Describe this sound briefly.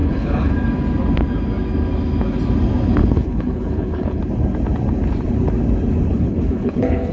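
Tram running on its rails, heard from inside the car: a continuous low rumble of wheels and running gear.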